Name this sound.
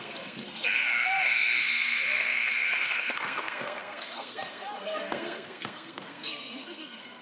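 buzzer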